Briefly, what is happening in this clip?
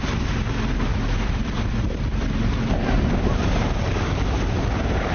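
A boat's motor running steadily under way, with wind buffeting the microphone.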